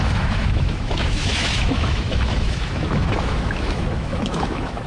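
Wind buffeting the microphone on an open boat, over the hiss of water rushing and slapping along the hull, with a louder swell of splashing about one and a half seconds in.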